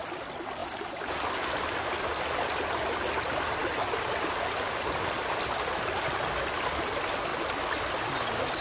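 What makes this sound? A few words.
stream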